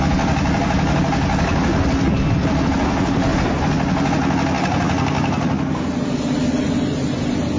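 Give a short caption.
Small engine of a homemade tractor-based forklift running steadily as it drives over gravel.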